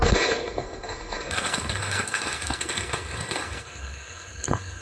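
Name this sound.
air rifle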